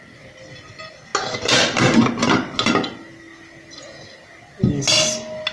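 Metal ring-shaped baking tin knocked several times in quick succession to loosen a baked loaf that is sticking, then one louder clang about four and a half seconds in, ringing briefly.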